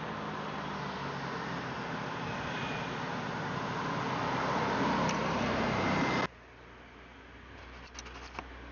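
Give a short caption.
Car engines approaching and passing along a road, the sound rising as each draws closer.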